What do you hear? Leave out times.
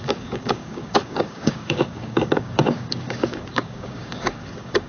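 Irregular clicks and taps of a hand screwdriver working screws on an outdoor GFCI receptacle's cover plate.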